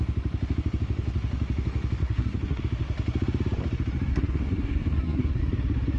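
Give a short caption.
Small motorcycle engine running steadily while riding a rough dirt trail, with occasional thuds and rattles from the bike over the ground.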